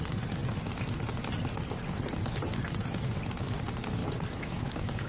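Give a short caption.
Fire crackling with frequent small irregular pops over the steady hiss of falling rain.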